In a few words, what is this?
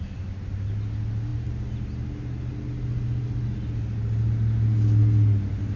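hum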